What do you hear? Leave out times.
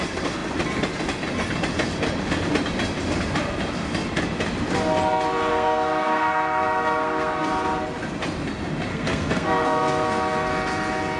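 Freight cars rolling past on jointed track with a clicking, rumbling wheel noise, while the diesel locomotives' multi-tone air horn sounds ahead of them in two long blasts.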